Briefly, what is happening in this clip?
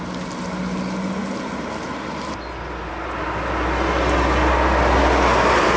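Road traffic: a car engine running steadily.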